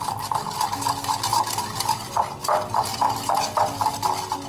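Wire whisk beating a thick yogurt and ground-peanut batter in a glass bowl, its wires clinking rapidly against the glass, about four clicks a second.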